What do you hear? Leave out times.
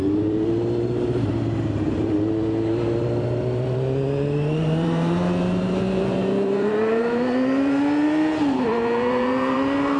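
Motorcycle engine heard from the rider's seat, pulling away and accelerating through the gears.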